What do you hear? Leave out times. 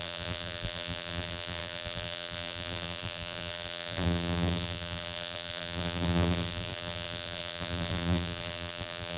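Angle grinder with a flap disc running steadily: a constant motor whine with a strong high hiss.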